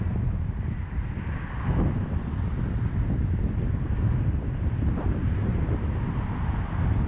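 Wind buffeting the microphone of a moving bicycle's camera: a steady, rumbling rush of noise.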